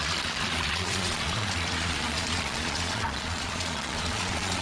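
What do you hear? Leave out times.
Hot oil sizzling steadily in a food-truck deep fryer with food frying in the baskets, over a low steady hum.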